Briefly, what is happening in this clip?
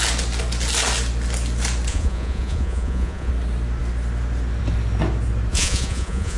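Trading-card pack wrappers crinkling and tearing as packs are ripped open and crumpled, in repeated short clusters of rustling, over a steady low hum.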